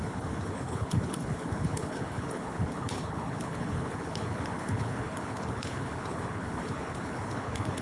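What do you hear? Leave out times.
Wood fire burning damp firewood in a steel burn barrel, giving off scattered, irregular sharp pops and crackles over a faint steady rush.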